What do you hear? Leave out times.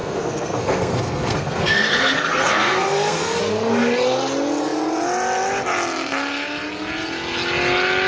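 Nissan GT-R's twin-turbo V6 and Chevrolet Corvette's V8 launching side by side and accelerating flat out down a drag strip. The engine notes climb in pitch, drop at each gear change and climb again.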